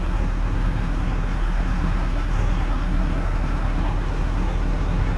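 Diesel engine of a small crawler loader running steadily at a fast idle.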